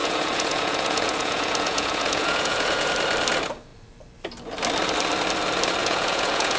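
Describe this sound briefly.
Bernina sewing machine stitching straight quilting lines through a batting-backed fabric panel.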